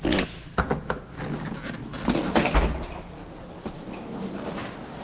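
Handling noises: a few sharp clicks and knocks, then a dull thump about three seconds in, followed by quieter rustling, as things are moved about.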